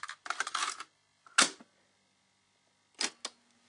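A plastic cassette being put into the cassette door of a top-loading Intel CD 2100 cassette deck: rattling clicks for about a second and a sharp click, then two quick clicks near the end as the door is shut. A faint steady hum from the deck's transformer is under the quiet gap.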